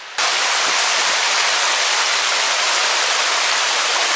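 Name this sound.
stream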